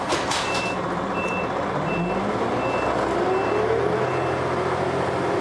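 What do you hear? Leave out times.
Dennis Arrow double-decker bus under way, heard from inside the cabin: its diesel engine and ZF automatic gearbox running steadily.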